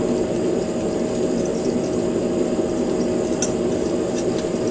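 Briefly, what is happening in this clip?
A steady low hum runs under a scattering of sharp clicks: chopsticks tapping the wire grill and mochi as the pieces are turned.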